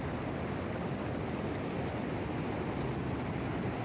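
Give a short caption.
Mountain river rushing over boulders in whitewater rapids: a steady, even rush of water with no breaks.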